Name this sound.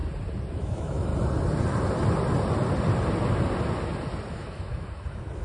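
ocean waves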